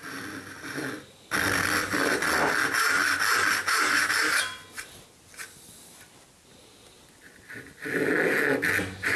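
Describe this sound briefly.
Brass-backed dovetail saw cutting angled kerfs in a walnut board held in a vise.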